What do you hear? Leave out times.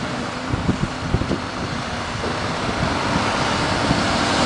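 Gradall XL4300 II wheeled excavator's diesel engine running steadily while it works.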